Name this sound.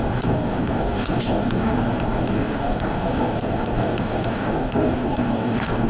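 stylus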